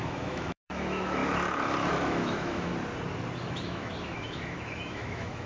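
Street traffic noise from a nearby road, with one vehicle passing and swelling to its loudest about one and a half seconds in before fading. The sound cuts out completely for a moment just before.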